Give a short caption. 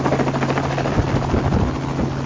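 Robinson R44 helicopter hovering low over grass and setting down: a steady rapid rotor chop over the engine's even drone.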